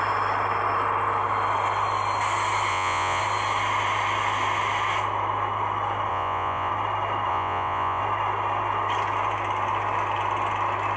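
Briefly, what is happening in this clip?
Sound-equipped PIKO model of a Polish SM42 diesel shunter, its decoder playing a steady diesel engine sound through the model's small speaker as it runs on its track.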